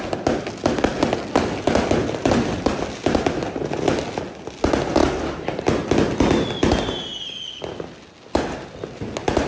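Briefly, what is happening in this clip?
Fireworks going off close by: a dense, uneven run of sharp pops and crackles throughout.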